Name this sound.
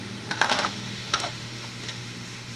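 handling noise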